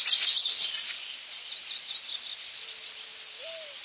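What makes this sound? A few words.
bird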